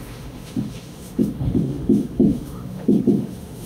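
Dry-erase marker writing on a whiteboard: a quick series of short strokes, starting about a second in.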